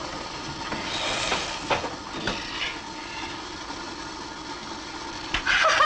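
Low film-soundtrack hiss with a few soft knocks as a metal baking tin is handled. About half a second before the end, loud, high-pitched giggling breaks out in quick repeated bursts.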